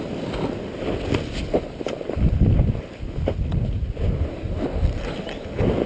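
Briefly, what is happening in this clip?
Irregular scuffling and low rumbling: the rider's boots scraping and sliding on loose rocky dirt as he struggles with a fallen Yamaha dirt bike whose engine is not running, with a few short knocks.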